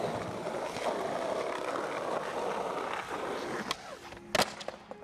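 Skateboard wheels rolling steadily over smooth concrete paving. Near four seconds in, the tail pops with a sharp snap, and about half a second later the board comes down with a loud clack.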